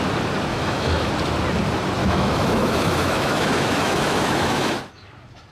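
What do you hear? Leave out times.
Steady loud rush of water on a log flume ride, water pouring down the chutes and churning in the splash pool.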